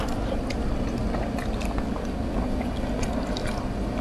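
Close-miked eating of sea snails in sauce: wet sucking and chewing with scattered sharp mouth clicks, over a steady low rumble.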